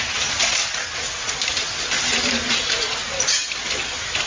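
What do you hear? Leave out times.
Factory machinery noise: a steady hiss with several sharp clanks.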